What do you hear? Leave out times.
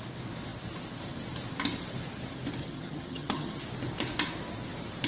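Corn kernels popping in the heated steel kettle of an electric popcorn machine: scattered sharp pops, irregularly spaced, over a steady low hum. The kettle is full and popped corn is spilling over its rim.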